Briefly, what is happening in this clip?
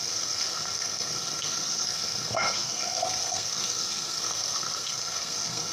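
Bulgur with tomato, onion and spices sizzling steadily in a stone-coated pot.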